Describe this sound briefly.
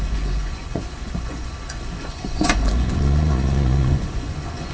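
A cleaver striking through a sembilang (eel-tail catfish) onto a boat deck.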